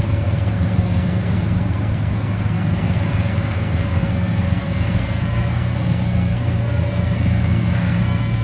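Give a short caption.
Diesel engines of Yanmar rice combine harvesters running steadily.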